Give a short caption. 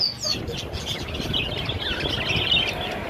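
Many caged small birds, budgerigars among them, chirping and twittering over one another in a dense, continuous chorus.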